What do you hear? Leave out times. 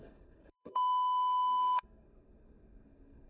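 Test-tone beep of the kind played with TV color bars.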